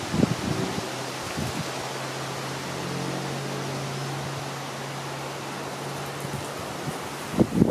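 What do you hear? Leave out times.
Wind blowing across a small camera microphone with rustling, a steady swishy noise.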